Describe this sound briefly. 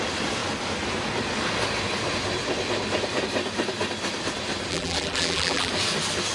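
Freight train of green container-loaded flatcars rolling past at speed: a steady, loud rumble of steel wheels on rail, with a fast, continuous clicking from the wheels.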